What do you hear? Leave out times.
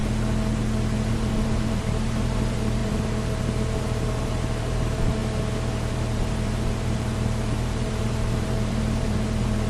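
Steady low hum and hiss of an old recording, with a few fixed droning tones and a few faint brief sounds.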